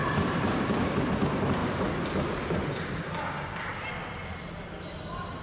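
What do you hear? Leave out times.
Floorball game in a sports hall: players' shouts and calls echo over the thuds and clatter of sticks, ball and running feet.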